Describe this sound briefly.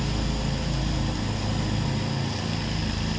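Pressure washer engine running steadily, with the hiss of a wand spraying a low-pressure stream of softwash chemical, a downstream-injection setup.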